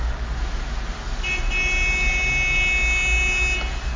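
A horn sounding one held note of about two and a half seconds, starting about one and a half seconds in, over a steady low hum.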